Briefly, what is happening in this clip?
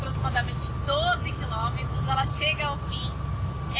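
Inside a motorhome's cab while driving: steady low engine and road rumble.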